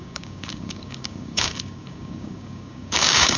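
Clear plastic bag crinkling as a kitten moves and paws inside it: faint scattered crackles, a short rustle about one and a half seconds in, then a louder burst of crinkling a little after three seconds and one more near the end.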